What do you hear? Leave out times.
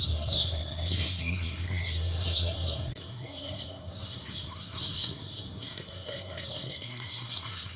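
Birds chirping.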